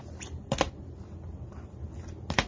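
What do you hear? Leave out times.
Rigid plastic card top loaders clacking against each other as a stack of cards is flipped through one at a time.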